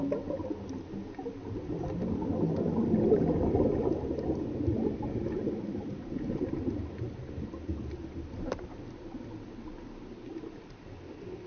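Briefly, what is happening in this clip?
Scuba regulator exhaust bubbles rushing and gurgling past an underwater camera housing.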